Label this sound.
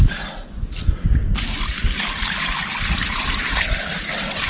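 pouring water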